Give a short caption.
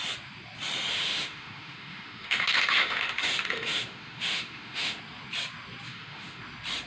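Aerosol spray-paint can hissing in repeated bursts, some short puffs and some longer blasts.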